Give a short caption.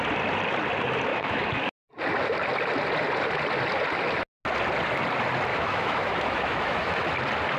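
Shallow stream rushing steadily over stones, with hand splashes as water is scooped and poured.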